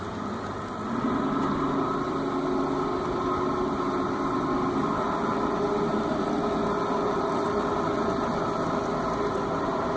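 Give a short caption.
A tow boat's engine running steadily under load as it pulls on a line, its pitch shifting a little now and then.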